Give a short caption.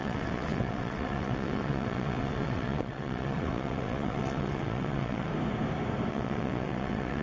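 Steady low drone of a ship's engine, with a constant rush of wind and water.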